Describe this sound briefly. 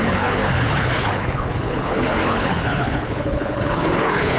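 City street traffic: cars and motor scooters passing one after another.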